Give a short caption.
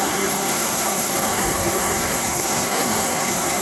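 Small portable gas canister stove burning with a steady hiss.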